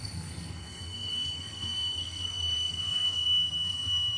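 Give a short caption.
Double-stack container train on well cars rolling past close by.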